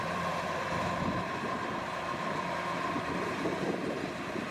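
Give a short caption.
Kubota DC-105X rice combine harvester running steadily as it cuts and threshes a standing rice crop: a dense engine-and-machinery drone laced with steady whines.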